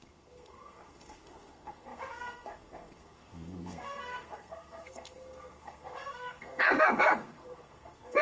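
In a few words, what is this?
dog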